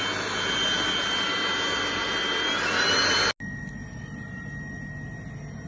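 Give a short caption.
Cordless stick vacuum cleaner running at full suction: a loud, steady rush of air with a high motor whine.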